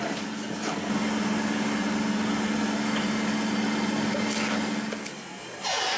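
A steady low hum, like a running appliance, under faint taps and scrapes of a wooden spatula folding a thick cream mixture in a glass bowl. The hum cuts off about five seconds in, and a short whoosh follows near the end.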